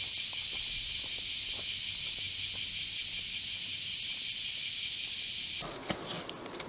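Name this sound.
insects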